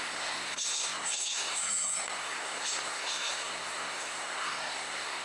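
Wild bird calls: a quick run of short, high chirps about half a second in, a held high note and a few more sharp chirps up to about three seconds in, over a faint steady background hiss.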